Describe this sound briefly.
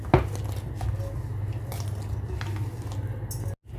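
Soft dough being kneaded and folded by hand in a ceramic bowl: faint handling noise with a few sharp clicks against the bowl.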